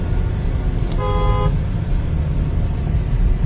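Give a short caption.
Car driving, heard from inside the cabin: a steady low engine and road rumble.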